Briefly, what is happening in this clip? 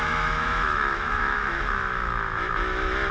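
Twin-engine dirt kart running at speed, engine pitch rising as it accelerates and dropping as it backs off for corners, several times over, with a low rumble underneath.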